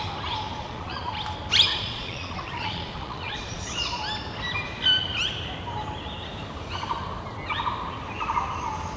Field recording from the March-April 2009 field trip to the jungles of Corbett National Park, North India. Early morning ambience near camp
Uttarakhand, India, 31 March 2009